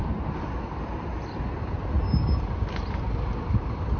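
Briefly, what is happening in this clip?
Large vehicles running past.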